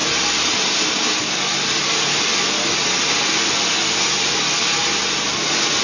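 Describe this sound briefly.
Tesla coil discharging: its sparks crackle and buzz loudly and without a break.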